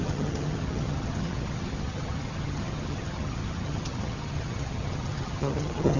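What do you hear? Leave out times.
Steady rain with thunder: several low rolling rumbles and a few sharp cracks over the hiss of the rain.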